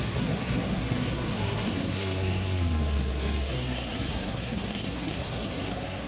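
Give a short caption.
Engines of military amphibious vehicles running as they move.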